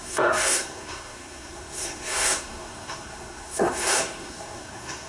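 A metal bench scraper chopping through a roll of dough onto a wooden cutting board: two sharp knocks of the blade on the wood, about three and a half seconds apart, each followed by a short scrape, with another scrape between them.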